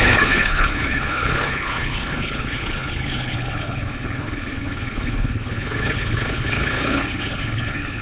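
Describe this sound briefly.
Polaris ATV engine running under way on a dirt trail, revs rising and falling as it rides.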